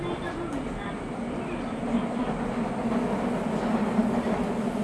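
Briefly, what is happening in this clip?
Nagoya Municipal Subway 5050-series train with its original-software GTO-VVVF inverter pulling away. After a brief quiet start.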